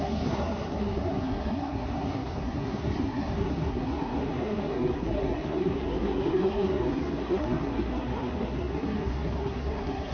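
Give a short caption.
Electric train accelerating over a steady rail rumble, its motor whine made of several tones that rise slowly in pitch.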